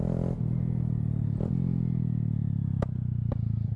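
Honda Grom's single-cylinder engine running on the road with its pitch slowly falling as it slows, broken by a few sharp clicks. From about three seconds in the sound turns choppy and uneven.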